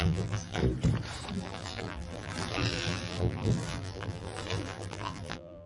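French bulldog lapping and licking food off a spoon, with rapid irregular wet smacking sounds that stop suddenly about five and a half seconds in.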